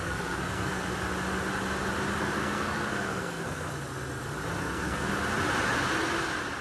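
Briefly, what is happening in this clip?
A 2000 Toyota 4Runner's 3.4-litre V6 idling steadily.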